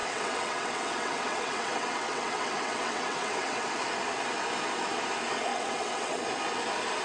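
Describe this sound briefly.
Handheld gas torch burning with a steady hiss, its flame heating a copper end cap on half-inch copper pipe for soldering.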